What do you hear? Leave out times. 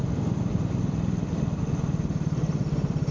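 Go-kart engine running steadily.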